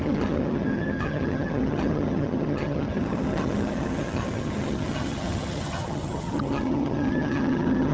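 Wind buffeting the microphone and the steady rush of a snowboard sliding and carving over groomed snow on a downhill run.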